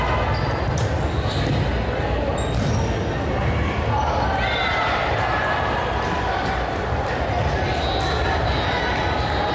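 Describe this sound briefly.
Busy gymnasium during volleyball play: scattered ball hits and bounces on the hardwood floor and voices calling out, echoing in the large hall over a steady low rumble.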